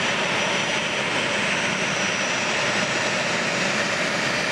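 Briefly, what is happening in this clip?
The twin General Electric TF34 turbofan engines of an A-10 Thunderbolt II running on the ground: a steady jet rush with a high turbine whine.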